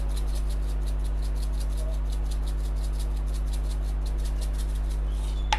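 Chilli flakes shaken from a spice jar's shaker cap onto a roti: a fast, even rattle of about seven shakes a second that stops near the end, then a single click. A steady low hum runs underneath.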